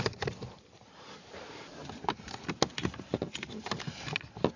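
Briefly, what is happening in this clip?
Scattered knocks, clicks and rattles of hard plastic being handled: a car's electrical centre (fuse and relay box) being lifted and worked into its mounting under the dashboard.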